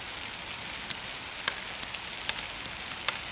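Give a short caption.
Dry ice in a 95% ethanol bath fizzing with a steady faint hiss. Scattered sharp clicks and crackles come over it.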